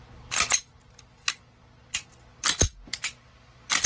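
Glock competition pistol fitted with a custom Johnny Glocks trigger being dry-fired and worked: a run of sharp metallic clicks from the trigger breaking and resetting and the slide being cycled, several in quick pairs, two with a dull thud.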